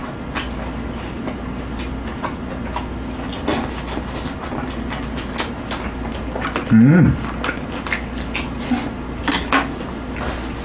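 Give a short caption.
Scattered light clicks of wooden chopsticks against the plates, pan and bowl while eating, over a faint steady hum.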